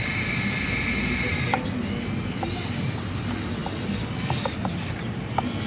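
Toy RC excavator's small electric motors and plastic gearboxes: a steady high whine that stops with a click about two seconds in, then short whirs rising and falling in pitch as the upper body slews, with a few sharp clicks.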